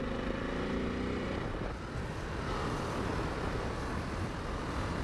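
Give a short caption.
Ducati DesertX Rally's 937 cc twin-cylinder engine pulling away and accelerating on the road.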